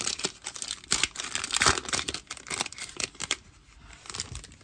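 Foil-lined plastic trading card pack being torn open and crinkled by hand: a dense run of crackling tears and rustles that dies down after about three and a half seconds to light handling.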